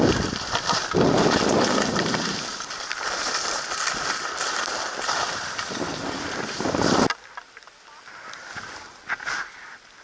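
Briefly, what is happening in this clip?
Skis sliding and scraping over snow with wind rushing on the camera's microphone, swelling through the turns.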